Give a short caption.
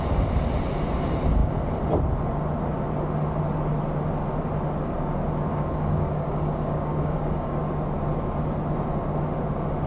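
Odakyu 1000 series electric train running, heard in car DeHa 1311: a steady rumble and low hum.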